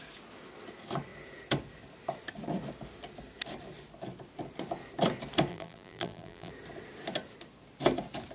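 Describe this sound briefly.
Irregular metal clicks, scrapes and rubbing as the corroded parts of a WW1 German DOPP artillery shell fuse, clamped in a vise, are worked loose by hand.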